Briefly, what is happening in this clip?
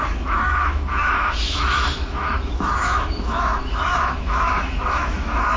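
Jackdaw calling in distress under a sparrowhawk's attack.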